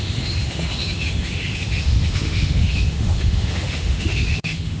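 Birds chirping in the background over a steady low rumble.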